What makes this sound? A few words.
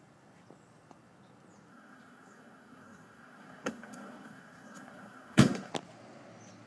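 thump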